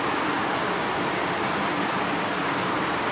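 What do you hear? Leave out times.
Steady, even rushing noise with a faint low hum underneath, unchanging throughout, with no calls or other distinct sounds.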